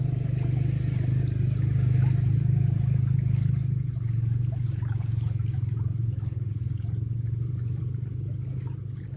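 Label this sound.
engine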